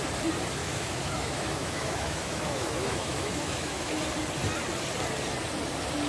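Fountain jets splashing into a pond: a constant rush of falling water.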